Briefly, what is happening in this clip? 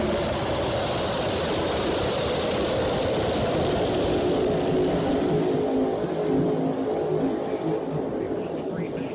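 A pack of NASCAR Cup Series stock cars' V8 engines running past together.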